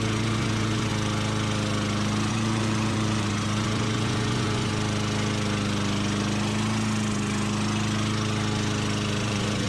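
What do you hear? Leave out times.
Craftsman rear-wheel-drive self-propelled lawn mower's 6.5 HP Tecumseh engine running steadily at one speed, with slight wavers in pitch now and then.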